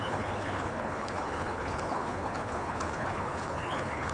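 Diesel freight locomotive approaching at a distance: a steady low rumble with a faint engine hum underneath. A few faint bird chirps come through, and a single sharp click sounds just before the end.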